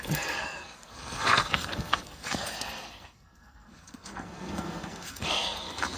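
Broken brick and concrete rubble clattering and scraping with many short knocks as a rescuer crawls through a tunnel dug under collapsed-building debris, with a quieter lull about three seconds in.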